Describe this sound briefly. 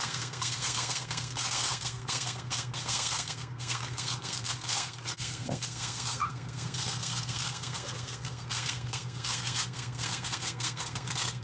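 Aluminium foil crinkling and crackling as it is unrolled, spread over a baking pan and crimped around the pan's edges, in rapid irregular crackles.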